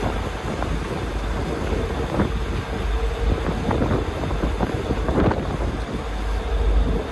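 Ferry underway: its engines run steadily with a constant mid-pitched hum under a low rumble, while wind buffets the microphone, with a few short louder gusts, the strongest about five and a half seconds in.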